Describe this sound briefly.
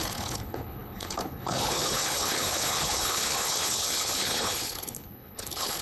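Cordless electric ratchet spinning out the two 10 mm bolts of a power steering reservoir bracket.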